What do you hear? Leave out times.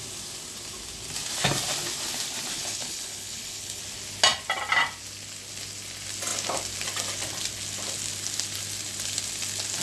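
Small pork meatballs sizzling as they brown in a hot, lightly oiled heavy-bottomed pan, with a few sharp knocks.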